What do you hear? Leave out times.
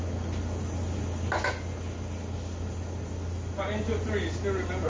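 Metal tongs clinking and scraping against a stainless steel tray as meat is portioned, in scattered sharp clinks. A steady low kitchen hum runs underneath.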